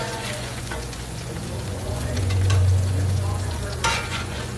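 Hot grease sizzling and crackling in a cast-iron skillet after frying potatoes, the burner just switched off. A short sharp knock about four seconds in.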